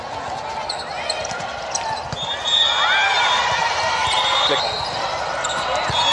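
Indoor volleyball rally on a sport-tile court: sneakers squeak in short chirps as players move, the ball is struck a few times, and voices call and chatter through the hall.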